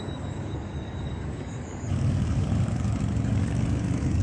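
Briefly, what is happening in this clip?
Road traffic noise: a steady rumble of vehicles and tyres on a busy multi-lane road.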